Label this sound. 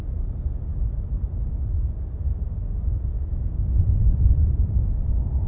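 rumble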